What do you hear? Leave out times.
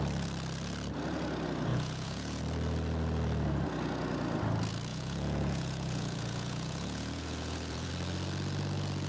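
Infantry fighting vehicle's engine running under load as it drives over rough ground, heard close up from on its deck; the engine note rises and falls repeatedly with the throttle, over a steady rushing noise.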